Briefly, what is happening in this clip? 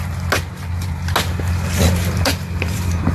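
A short hand-held chopping blade hacking into a tree's wood.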